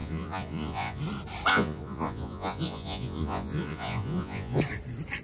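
Pugs play-fighting, making many short throaty growls and grunts, with one louder, sharper call about one and a half seconds in.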